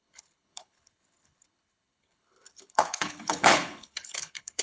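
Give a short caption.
Light metallic clicks and clinks of a magnet tool against the gears and selector fork inside an open Triumph Trident T160 five-speed gearbox, as it is used to lift a dropped selector fork.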